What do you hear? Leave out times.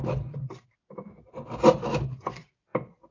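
A two-inch carving gouge pushed by hand through the dry wood of a bowl blank.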